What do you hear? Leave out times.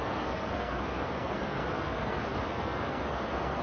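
Mountain stream rushing over rocks: a steady, unbroken rush of water.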